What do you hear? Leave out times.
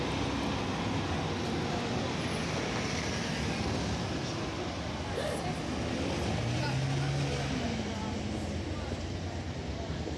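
Street traffic: a steady hum of cars and a bus going by.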